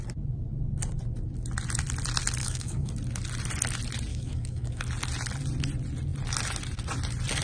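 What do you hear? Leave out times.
Floam, slime packed with small foam beads, squeezed and pulled apart by hand: a dense crunching and crackling full of sharp little pops.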